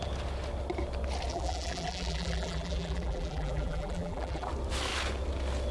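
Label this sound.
pouring liquid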